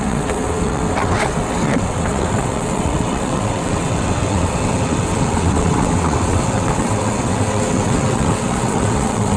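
Steady low rumble of vehicle noise, with a few faint clicks and a short knock about one and a half seconds in.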